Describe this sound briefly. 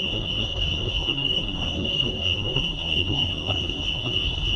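Crickets chirping in a steady, high-pitched chorus that never lets up, with a rapid pulsing trill.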